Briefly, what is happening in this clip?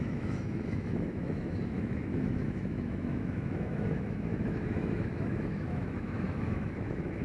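Motorcycle engines running at low speed as a group of motorbikes pulls away together, with wind noise on the microphone.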